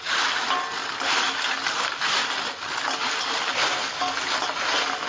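Crisp fried potato chips being tossed together, a dense dry crackling and rattling that stops abruptly near the end, as the sprinkled chaat masala and red chilli powder are mixed through them.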